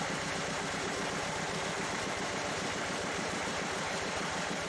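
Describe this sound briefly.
A bandsaw mill's engine running steadily at idle with an even, fast pulsing, while the log is set on the carriage between cuts.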